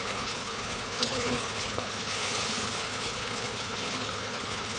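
A colony of honeybees buzzing steadily around an open hive, with a constant low hum.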